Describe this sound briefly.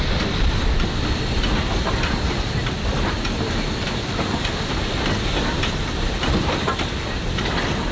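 Narrow-gauge steam locomotive working upgrade, heard from the cab: a steady loud running noise of the engine and wheels on the rail, with many small clicks.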